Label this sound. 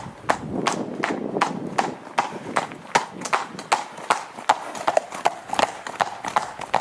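horse hooves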